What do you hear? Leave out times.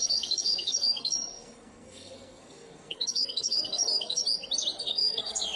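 Caged European goldfinch singing: two phrases of rapid, tumbling twittering notes.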